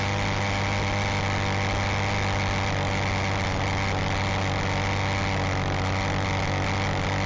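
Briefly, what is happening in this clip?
Engine of a Seagull Ultimate radio-controlled aerobatic model plane, heard from a camera on board.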